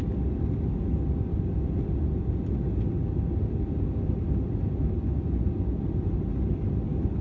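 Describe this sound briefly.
Airbus A320 cabin noise in flight, heard at a window seat over the wing: a steady, deep rush of engine and airflow.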